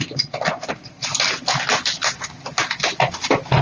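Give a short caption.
A box of Fleer Showcase hockey card packs being torn open and the packs pulled out and ripped: an irregular string of short tearing and crinkling sounds of cardboard and pack wrappers.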